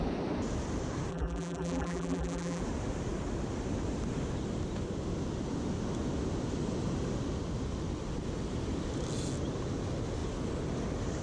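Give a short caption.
Ocean surf breaking and washing over shoreline rocks, a steady loud rush, with wind rumbling on the microphone.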